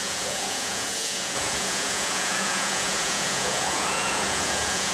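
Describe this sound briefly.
Robotic weld-grinding head working along the weld seams of a sheet-metal cabinet: a loud, steady, hissing grind that shifts abruptly in tone several times.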